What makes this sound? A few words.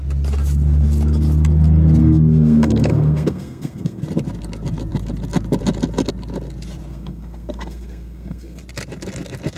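ratchet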